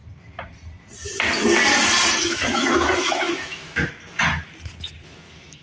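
Toto commercial toilet with an exposed flush valve flushing: a loud rush of water starts about a second in, lasts about two and a half seconds and tails off, followed by two short knocks.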